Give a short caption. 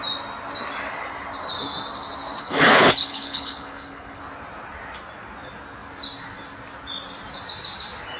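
Small songbirds chirping and trilling in quick, high repeated phrases.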